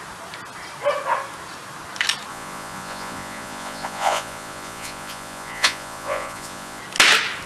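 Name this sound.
nail gun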